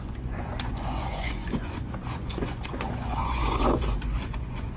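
Frozen napa cabbage being bitten and chewed: irregular crisp crunches and cracks of frozen leaves and ice.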